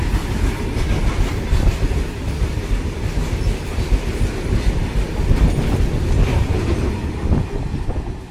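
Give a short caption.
Loaded open freight wagons running past at speed.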